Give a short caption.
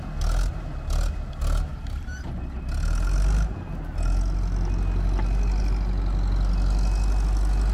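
Fiat-Allis 8D crawler bulldozer's diesel engine running steadily.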